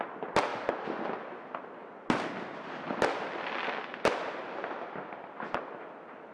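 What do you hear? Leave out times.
Fireworks and firecrackers going off.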